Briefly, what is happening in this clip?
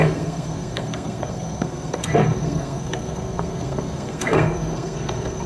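Glue back binding machine for writing pads running.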